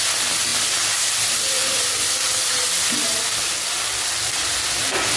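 Coarsely ground chili paste frying in oil in a nonstick wok over medium-low heat: a steady sizzling hiss while it is stirred with a spatula.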